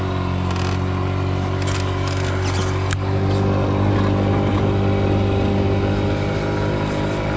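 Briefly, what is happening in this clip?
50cc scooter engine idling.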